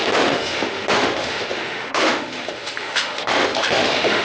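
Rifle shots on a firing line: about six sharp reports at irregular intervals, each a sudden crack with a short ringing tail.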